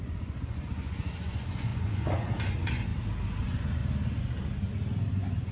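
Steady low rumble of street traffic, with motorbikes running, and a few faint clicks about two to two and a half seconds in.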